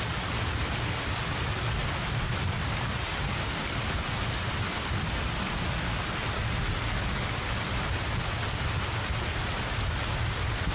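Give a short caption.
Heavy rain falling steadily onto open, flooded water, a dense even hiss.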